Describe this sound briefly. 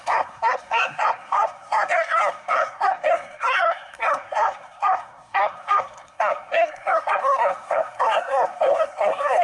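A pack of beagles baying while running a rabbit's scent track.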